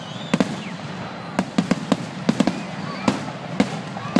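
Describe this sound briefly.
Aerial fireworks shells bursting in a grand-finale barrage.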